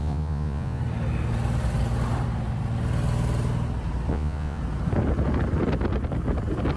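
Engine of a small van running as it drives along a road, heard from inside the open-sided cab. From about four and a half seconds in, gusty wind buffets the microphone and covers the engine.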